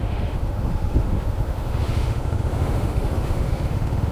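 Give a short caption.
A motorcycle engine running steadily under way, mixed with heavy wind rushing over the rider's microphone.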